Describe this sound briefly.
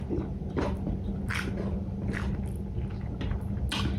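Close-up chewing of chicken and rice: soft wet mouth clicks and smacks.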